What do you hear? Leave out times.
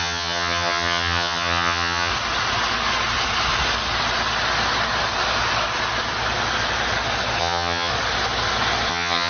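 Marinated chicken pieces sizzling steadily as they sear in hot oil in a pan.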